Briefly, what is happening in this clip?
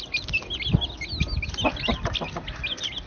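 A flock of young chicks peeping without pause in short, high chirps.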